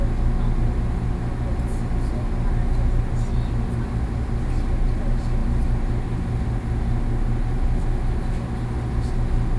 In the compartment, Train crossing, Sony PCM D50+ Soundman OKM II